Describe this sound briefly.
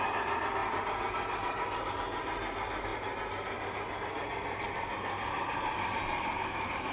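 A Märklin model train running, its small electric motor giving a steady whine that drifts slightly in pitch, over a low hum.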